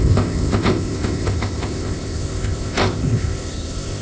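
Air-conditioning outdoor condensing unit running: a steady low rumble and hum under an even rush of air. A few light clicks in the first two seconds and one sharper click about three seconds in.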